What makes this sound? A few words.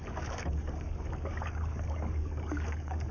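kayak paddle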